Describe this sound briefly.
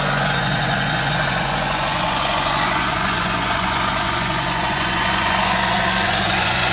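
Cessna 172SP's four-cylinder Lycoming IO-360 engine and propeller idling steadily, heard from inside the cockpit, its pitch shifting slightly a few times.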